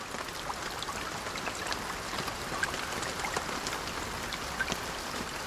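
Steady patter of falling rain, an even hiss dotted with scattered drip ticks.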